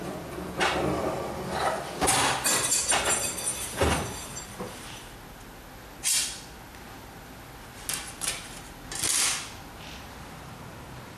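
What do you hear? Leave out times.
A run of separate sharp metallic clanks, snips and scrapes as thin sheet steel is cut on a bench shear and the cut pieces are handled.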